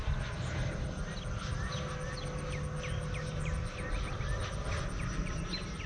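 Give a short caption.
Electric ducted fan of an E-flite F-16 Thunderbird 70 mm RC jet, whining as the model flies around the field.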